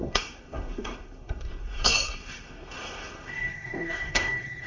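Sharp plastic clicks and snaps as the old adjuster arm and wheel of a dishwasher's upper rack are pried off their retaining tabs; the loudest snap, about one and a half seconds in, rings briefly. A steady high-pitched tone starts a little past halfway through and holds.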